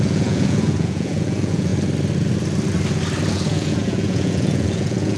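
Many motorcycle engines running together in a crowd, a steady low rumble.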